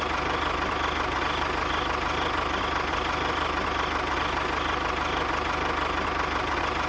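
Tractor engine running steadily at an idling pace, a fast, even chug.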